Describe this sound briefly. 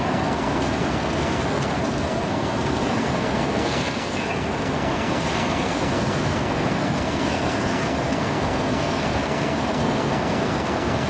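Freight train of covered hopper cars rolling past: a steady rumble of steel wheels on rail, with a few brief high wheel squeals scattered through.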